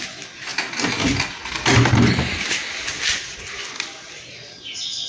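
A few knocks and clicks, the loudest a dull thump about one and a half seconds in, with birds chirping near the end.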